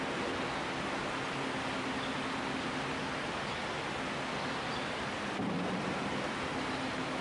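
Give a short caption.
Steady background noise in a quiet church.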